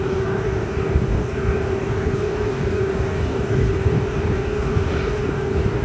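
Sightseeing boat's engine running steadily: a constant hum held throughout over a low, uneven rumble.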